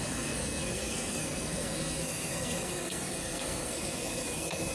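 Seblak soup boiling in a wide metal wok over a gas stove burner: a steady hiss. A few light ticks and one sharp clink near the end come from the metal ladle stirring against the wok.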